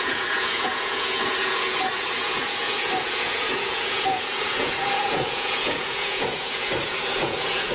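Hunslet Austerity 0-6-0 saddle tank steam locomotive pulling away with its cylinder drain cocks open: a loud, steady hiss of steam. From about halfway, regular exhaust beats at about three a second come through the hiss.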